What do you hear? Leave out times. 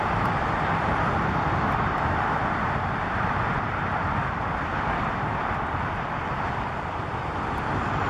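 Steady, even road and traffic noise with a rushing hiss, with no distinct events.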